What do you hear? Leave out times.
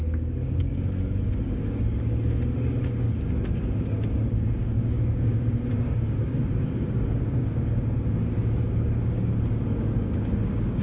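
Car engine and tyre noise heard from inside the cabin as the car pulls away from a stop and drives at steady speed, a continuous low rumble with a hum that shifts in pitch.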